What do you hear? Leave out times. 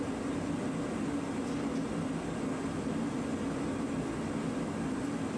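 A steady, unchanging mechanical drone with a low hum.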